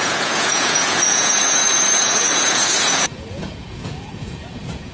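Heavy rain and a suburban electric multiple-unit train running through a station: a loud, dense hiss with a thin high whine over it. About three seconds in it cuts off abruptly to a much quieter low rumble with a few faint chirps.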